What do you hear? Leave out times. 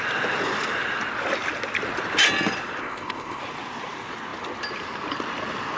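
Shallow lake water sloshing against a jet ski's hull as a person wades and pushes it.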